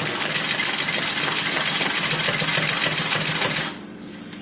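Consew 206RB walking foot industrial sewing machine stitching at speed through layered webbing, a fast, even run of needle strokes. It stops abruptly about four seconds in, leaving a faint steady hum.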